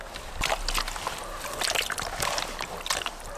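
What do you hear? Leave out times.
Lemon juice squeezed by hand and dripping onto raw sturgeon pieces in a plastic bowl.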